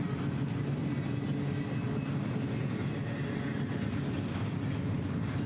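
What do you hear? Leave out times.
Double-stack intermodal freight well cars rolling past on the rails: a steady heavy rumble with short, high wheel squeals now and then.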